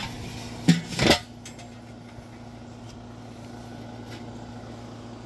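Metal lid of a Weber kettle grill being set on: a light knock, then two sharp metal clanks about half a second in. A steady low hum carries on underneath.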